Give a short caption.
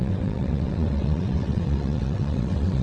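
Jet airliner cabin noise: a steady low rumble of the engines heard from inside the passenger cabin, deep and even, with little hiss above it.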